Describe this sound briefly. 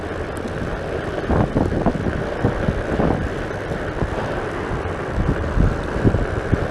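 Fat bike rolling over a packed-snow trail, heard from a camera mounted on the bike: a steady rush of the wide knobby tyre on snow with wind buffeting the microphone.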